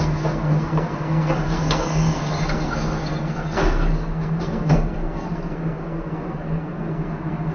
elevator from ground floor to 1st level
Berlin, Germany, 20 February 2011, 16:50